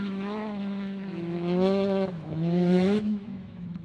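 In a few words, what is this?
race car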